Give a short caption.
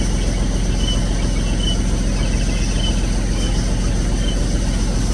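Vehicle engine idling steadily with a low hum.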